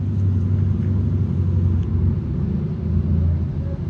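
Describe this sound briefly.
A steady low rumble that fluctuates a little in level, with hardly anything higher-pitched above it.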